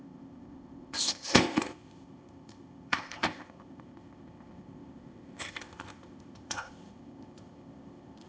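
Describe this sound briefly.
Brass rifle cases clinking against each other and the aluminium foil tray.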